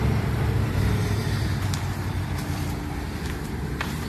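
A motor vehicle's engine rumble, growing fainter over the few seconds as it moves away.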